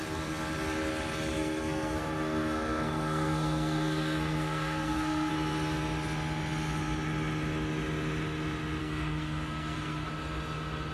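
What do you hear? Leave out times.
An engine running at a constant speed, a steady hum with several tones.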